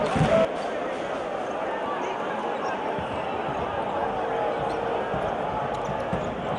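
Basketball arena ambience: steady crowd noise with voices, and a basketball being dribbled on the hardwood court. A louder passage cuts off less than a second in.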